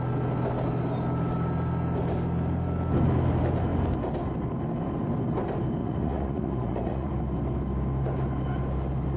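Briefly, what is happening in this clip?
Kanto Railway Joso Line diesel railcar running along the line, heard from inside the car: a steady low engine drone with wheel and track noise.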